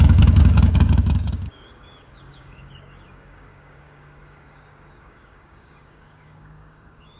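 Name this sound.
motorcycle engine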